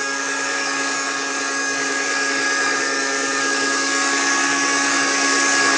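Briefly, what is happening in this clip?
Radio-controlled scale MD 500 helicopter flying, its motor and rotors giving a steady whine.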